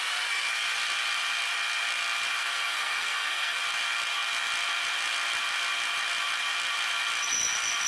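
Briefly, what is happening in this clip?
Milling machine spindle running a 3/8 inch four-flute carbide end mill through a brass cannon barrel, a steady whine with a few even tones.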